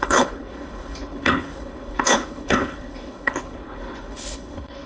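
Uni-ball fine rollerball pen scratching quick strokes and tapping dots onto textured sketch paper, close up: about half a dozen short, sharp scratches and taps, irregularly spaced.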